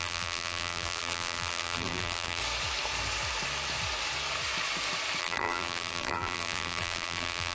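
Diced carrot and onion sizzling in hot oil in a stainless steel pot, a steady frying hiss. A little over halfway through come two sharp knocks against the pot, each with a brief metallic ring.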